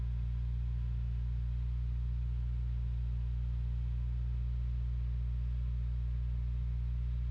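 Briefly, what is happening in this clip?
2016 Subaru WRX's turbocharged flat-four idling through a stock header, Cobb catted J-pipe and Subaru STI/SPT cat-back exhaust.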